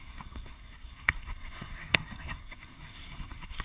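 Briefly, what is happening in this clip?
Mountain bike running fast down a rough dirt track: tyres rumbling over the ground, with frequent sharp knocks and rattles from the bike over bumps.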